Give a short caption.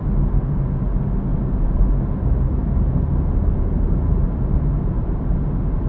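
Car driving in traffic, heard from inside the cabin: a steady low rumble of engine and road noise.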